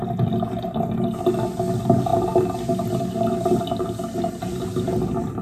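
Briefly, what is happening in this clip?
Water splashing and dripping in a bathroom sink as a wet kitten is handled and rubbed in the basin, with a faint steady hum underneath.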